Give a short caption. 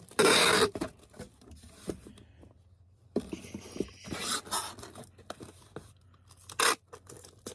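Packing materials being handled: irregular scraping, rustling and tearing.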